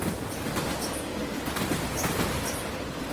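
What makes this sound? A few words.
freight train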